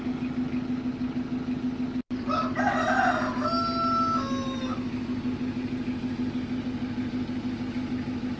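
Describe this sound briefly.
An engine idling with a steady drone.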